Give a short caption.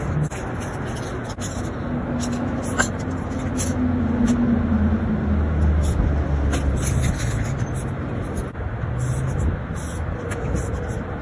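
Steady low rumble of city traffic, with engine hum drifting slowly up and down in pitch.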